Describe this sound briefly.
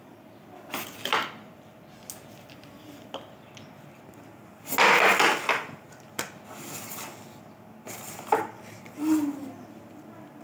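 Carrom game: the striker flicked across a wooden carrom board, clacking into the wooden carrom men and knocking them against each other and the frame. A string of sharp wooden clicks.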